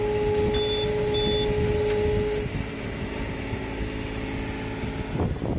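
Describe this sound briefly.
Tow boat's engine running under way, with wind and water noise and a steady mid-pitched whine that drops out and returns several times.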